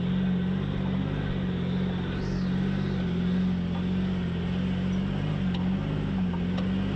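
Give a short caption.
A vehicle's engine running steadily while driving.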